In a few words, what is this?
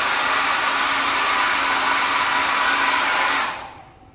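hair dryer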